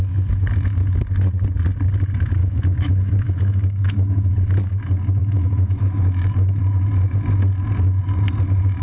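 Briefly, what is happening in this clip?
Loud, steady low rumble picked up by a GoPro Hero 2 mounted on a bicycle's seat post while riding: road vibration and wind on the camera, with street traffic behind.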